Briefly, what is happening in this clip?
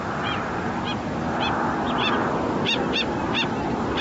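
Short, sharp, high calls from a flock of waterbirds as it takes flight.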